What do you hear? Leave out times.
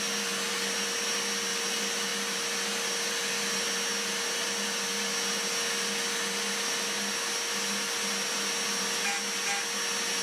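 Drill press running and cutting a 90-degree countersink into a steel part, in three louder spells of cutting.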